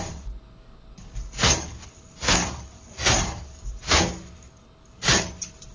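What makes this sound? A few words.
door banging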